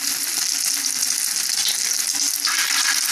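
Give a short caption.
Egg-coated chicken shami kebabs sizzling and crackling in shallow oil on a flat tawa, with a pale, freshly laid patty bubbling in the oil.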